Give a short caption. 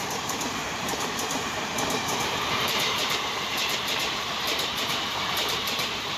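Diesel-hauled Indian Railways passenger train of ICF coaches passing at speed, its wheels clattering over the rail joints in a steady rush.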